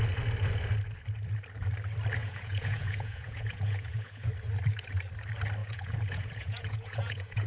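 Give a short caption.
Kawasaki 650SX stand-up jet ski's two-stroke twin engine running hard at speed.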